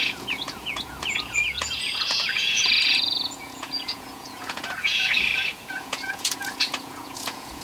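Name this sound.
wild turkey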